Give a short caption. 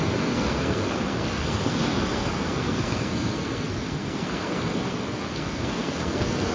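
Ocean surf washing onto a beach, rising and falling gently, with wind rumbling on the microphone.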